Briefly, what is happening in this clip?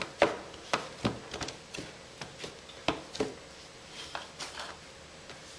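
Hands pressing and spreading pizza dough across an oiled metal sheet pan.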